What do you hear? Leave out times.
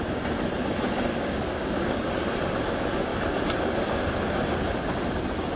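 Real train recording.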